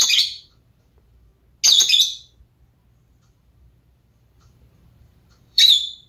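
Young rosy-faced lovebird giving three short, high-pitched chirps: one at the start, one about two seconds in, and one about six seconds in.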